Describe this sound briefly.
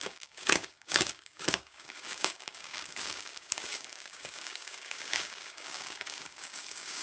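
Plastic mailing bag being slit with a craft knife and torn open by hand, its film crinkling and crackling irregularly.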